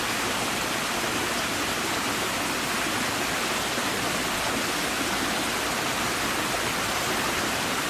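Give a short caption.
Steady, even rushing hiss with no distinct events, like running water or a continuous noise bed.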